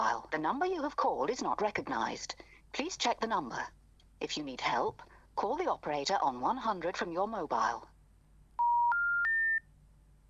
Sound effects > Objects / House appliances
"The Number You Have Called Is Not Recongised" & Dial Tone - United Kingdom
This is a recording of the pre-recorded message that plays when you attempt to call a non-existent or deactivated number in the United Kingdom. This is the official message and not a fictional interpretation.
telephone, smartphone, error, cell